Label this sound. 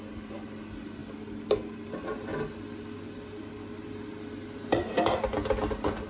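airfryer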